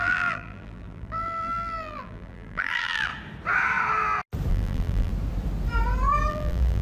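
Domestic cat yowling at another cat in a standoff: four drawn-out threat yowls in a row, each about a second long. After a sudden change of background about two-thirds of the way in, a fainter, shorter call.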